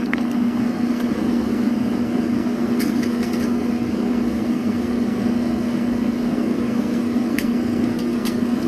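A steady low hum, with a few faint clicks scattered through it, like small plastic parts being handled.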